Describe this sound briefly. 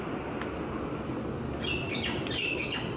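Small birds chirping in the background.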